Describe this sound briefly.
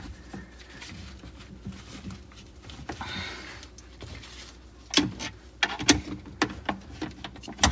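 Handling noises from fitting a garbage disposal and its plastic drain pipes: scattered knocks, clicks and rubbing of plastic and metal parts being pushed and twisted together.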